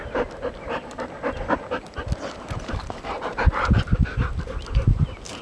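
Dog panting rapidly close to the microphone, about three to four breaths a second, with a few low bumps about two-thirds of the way through.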